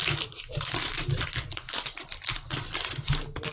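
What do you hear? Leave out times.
Foil trading-card pack wrapper being torn open and crinkled.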